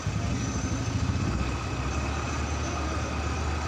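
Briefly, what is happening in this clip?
Diesel bus engine running steadily as the bus pulls away from the roadside.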